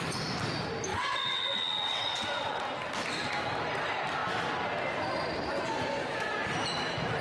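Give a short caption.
Volleyball being struck and bouncing on a hardwood gym floor, with players' and spectators' voices echoing in the large hall.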